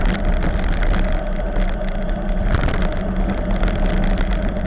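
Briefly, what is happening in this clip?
Loud, steady wind rush and rumble on the microphone of a camera on a bicycle coasting fast downhill.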